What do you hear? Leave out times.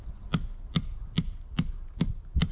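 A hatchet knocks wooden stakes into the ground in sharp, woody blows.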